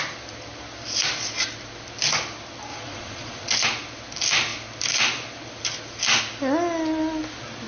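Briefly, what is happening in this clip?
Kitchen knife slicing a red onion on a cutting board: about a dozen uneven, sharp knocks of the blade against the board.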